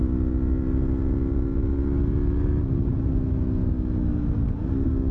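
Yamaha MT-25's 250 cc parallel-twin engine breathing through a Sakura aftermarket muffler, pulling steadily at cruising speed while ridden. The exhaust note holds level, then dips briefly and picks up again near the end.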